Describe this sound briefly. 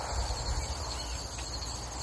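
Backyard chickens clucking over a steady chorus of crickets.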